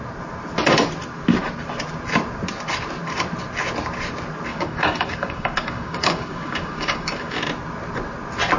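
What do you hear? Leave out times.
Hand tools and metal parts working on a car's front brake line fitting and hose bracket.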